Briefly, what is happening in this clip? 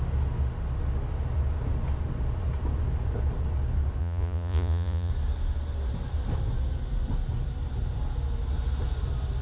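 Coupled Pragoimex T3R.EV trams running between stops, heard from the cab: a steady low rumble of wheels on rail with scattered clicks.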